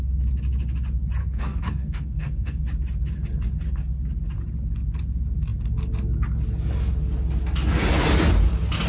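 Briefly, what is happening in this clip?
Rapid scratchy strokes of a painting tool working acrylic paint across a surface, over a steady low hum.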